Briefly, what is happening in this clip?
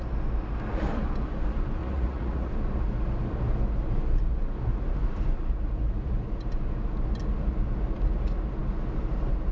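Steady low rumble of a car's engine and tyres heard from inside the cabin while driving. Oncoming cars swish past.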